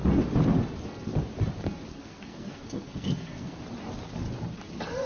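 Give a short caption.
Wind buffeting the microphone over choppy open water.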